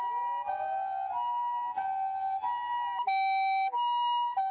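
Ambulance two-tone hi-lo siren, a higher and a lower note alternating about every two-thirds of a second. A harsher, buzzier tone breaks in for about half a second a little after three seconds in.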